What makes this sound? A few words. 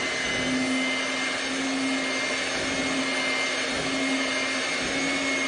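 electric mixer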